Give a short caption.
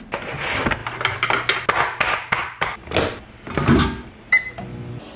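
Crinkling plastic film and clicking of a plastic meal tray as a fork jabs through the film, over a low steady hum.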